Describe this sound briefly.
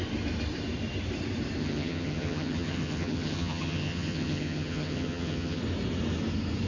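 Freight train horn from GE diesel-electric locomotives, sounded in three blasts as the train comes by.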